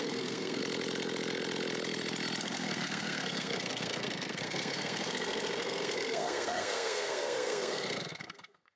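Vintage 1970s Stihl S10 two-stroke chainsaw engine running with the choke closed, its first run after the carburettor's high and low jets were reset. About seven seconds in the revs sag and pick up again, and near the end the engine dies out.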